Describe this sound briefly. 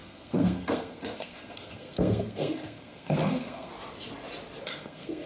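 Eating noises at a table.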